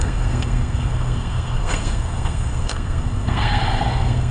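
A spinning rod being recast from the bank: a faint swish about one and a half seconds in and a sharp click just after three, over a low steady rumble, with a soft hiss near the end.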